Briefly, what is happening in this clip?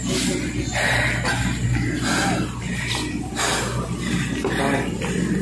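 A man breathing hard.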